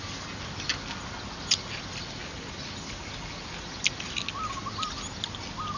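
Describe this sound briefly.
A small bird chirping in short warbled phrases of a few notes, a handful of times, over a steady low background hum, with scattered soft clicks of chewing and mouth sounds from eating noodles.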